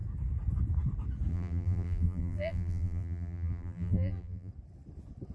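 A Rottweiler panting over a steady low rumble, with two short high calls about two and a half and four seconds in.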